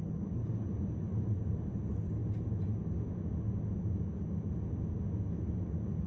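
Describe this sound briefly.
Driver's-cab running noise of a Škoda RegioPanter electric multiple unit under way.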